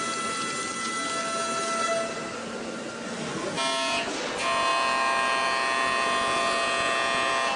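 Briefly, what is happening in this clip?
Hwacheon L1 2500 machining center milling AL6061 aluminium: a steady, high cutting whine made of several held tones.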